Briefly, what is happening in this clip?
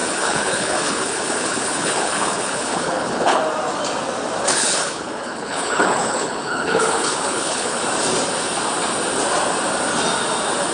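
Engine assembly-line factory ambience: a steady din of machinery and hiss.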